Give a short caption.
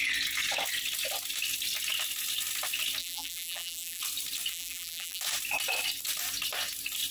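Ghee sizzling in a hot kadhai.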